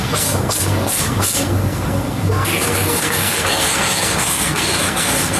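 Toothbrush bristles scrubbing teeth in quick, faint back-and-forth strokes, about three to four a second, with a short pause about two seconds in.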